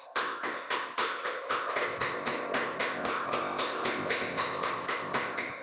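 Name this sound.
ladle and wok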